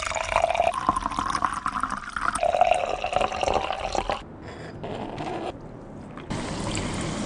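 Sparkling water poured from a bottle into a glass, splashing as it fills. It stops about four seconds in, and after a short pause a second pour runs on as a steady hiss.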